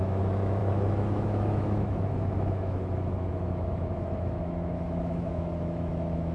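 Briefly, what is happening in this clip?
2024 Triumph Rocket 3 GT's 2.5-litre inline-three engine and exhaust pulling hard through the gears: the pitch climbs and drops back at each of about four upshifts.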